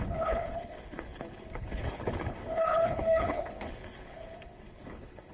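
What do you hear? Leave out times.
Mountain bike descending a rough dirt trail: tyre and rattling noise with frequent knocks from the bumps.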